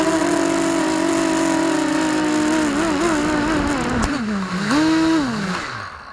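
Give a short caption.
FPV quadcopter's electric motors and propellers whining steadily, the pitch wavering with throttle changes.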